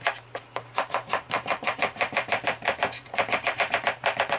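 A knife slicing a cucumber diagonally on a cutting board: quick, even knocks of the blade on the board, about five or six a second.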